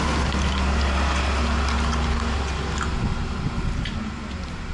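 Low, steady engine hum that dies away about three seconds in, with scattered small clicks and knocks.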